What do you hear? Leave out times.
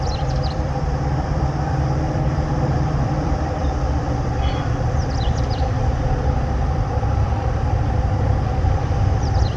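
WDG-4D diesel-electric locomotive, with its EMD 16-cylinder two-stroke engine, working hard under load as it hauls a heavy oil tanker train up a gradient.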